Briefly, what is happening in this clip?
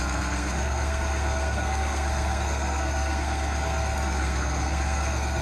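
Ford 8000 boom truck's engine idling steadily.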